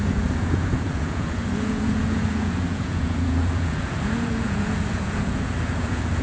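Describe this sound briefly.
A motor boat's engines running steadily at cruising speed, with wind on the microphone and the rush of the wake.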